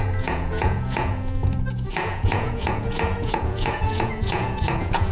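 Kitchen knife chopping red onion into fine dice on a wooden cutting board: a regular run of sharp knife strikes against the board, about three a second at first, quickening in the second half.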